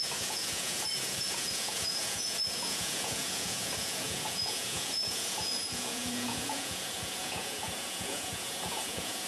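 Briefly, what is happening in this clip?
A steam train with steady hissing steam throughout.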